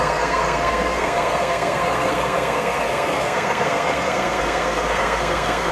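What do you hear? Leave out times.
Handheld gas torch hissing steadily as its flame scorches the face of a wooden board to darken the grain.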